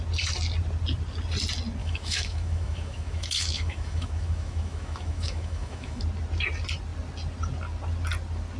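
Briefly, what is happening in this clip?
A person slurping and chewing spicy instant noodles, with short, irregular wet mouth sounds over a steady low hum.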